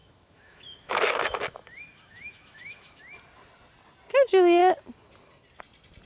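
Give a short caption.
Footsteps rustling and crunching through dry leaf litter in two bursts.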